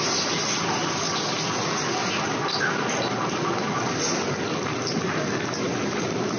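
A panko-breaded flounder fillet frying in hot oil in a cast-iron skillet over medium-high heat, a steady sizzling hiss.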